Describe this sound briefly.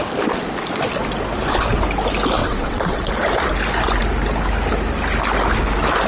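Fast river water rushing over rocks, heard close and loud, with frequent rustles and knocks of clothing and gear rubbing near the microphone.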